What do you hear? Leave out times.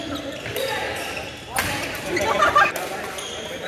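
Badminton doubles play in a large gym hall: a few sharp racket hits on the shuttlecock, with players' voices between them.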